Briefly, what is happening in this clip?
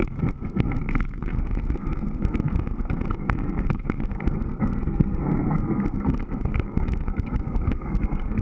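Surly Moonlander fat bike ridden over snow: a steady, loud rumble with dense fine crackle from the tyres and drivetrain, picked up by a camera riding along with the bike.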